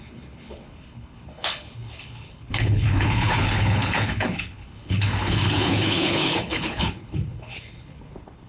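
Sliding doors of a built-in wardrobe rolling along their track, in two long rolling rumbles a little over a second apart, with a few light clicks before and after.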